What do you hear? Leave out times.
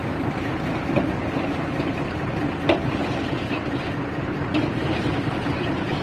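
Transit concrete mixer truck running steadily, its drum turning as it discharges concrete down the chute into a crane-hung concrete bucket. A few short sharp knocks.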